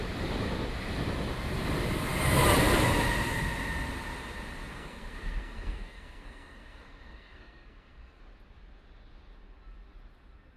Train traveling through, At the station platform